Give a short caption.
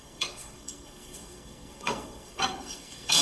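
Four light metal clicks and clinks as steel dado chippers are slid onto the table saw's arbor and settle against the stack.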